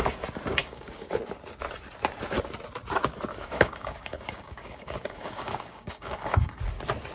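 A Louis Vuitton Speedy bag of coated canvas and leather being turned inside out by hand. The material rustles, creases and scrapes as it is folded and pushed through, with irregular clicks and soft knocks; the sharpest knock comes about three and a half seconds in.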